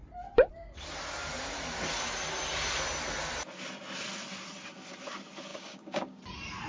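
A vacuum cleaner runs steadily for about three seconds with a faint high whine, then cuts off abruptly. After it come quieter knocks and rustling of toys being handled.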